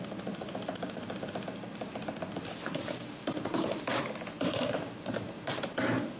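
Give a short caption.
Typing on a computer keyboard: irregular key clicks, some in quick runs and some single, louder strokes, as shell commands are entered.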